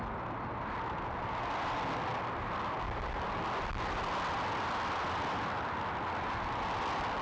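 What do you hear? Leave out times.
Steady motorway traffic: the tyre and engine noise of cars, vans and lorries passing at speed, swelling and easing as each vehicle goes by.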